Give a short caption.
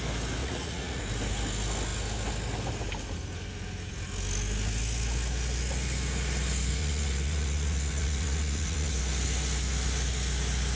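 Caterpillar crawler dozer's diesel engine running steadily under load while it pushes mud.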